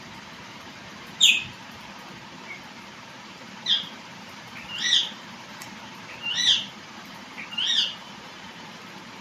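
Baby Indian ringneck parrot chick giving five short, high calls, spaced one to two and a half seconds apart, while being syringe-fed, fussing at a feeding it is not yet used to.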